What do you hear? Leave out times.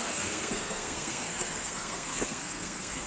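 Steady outdoor rushing noise, water- or wind-like.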